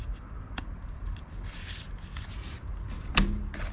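Hands handling a cardboard box insert and paper leaflets: soft rustling and sliding, a faint click just under a second in, and a sharper knock about three and a half seconds in.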